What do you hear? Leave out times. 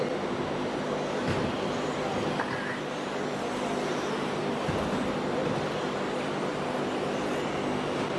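Electric radio-controlled race cars running laps on an indoor track: a steady wash of motor and tyre noise over a constant hum, with a few sharp knocks.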